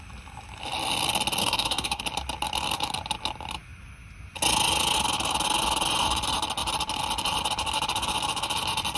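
Bellman CX25-P stovetop espresso maker releasing pressurised coffee and steam through its coffee valve into a cup: a loud hiss with crackling sputters. It stops for a moment about three and a half seconds in, then resumes as a steady hiss and cuts off abruptly at the end.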